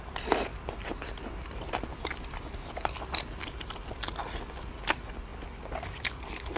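Close-up eating sounds: biting into and chewing a braised wrapped pork roll with rice, a string of small, irregular wet clicks and crackles from the mouth.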